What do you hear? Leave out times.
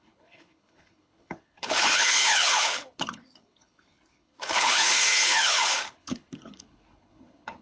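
Husqvarna T536Li XP cordless top-handle chainsaw run with no load in short trigger bursts.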